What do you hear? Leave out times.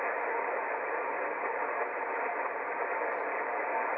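Steady hiss of band static from a shortwave receiver tuned to 40-metre upper sideband, heard between transmissions.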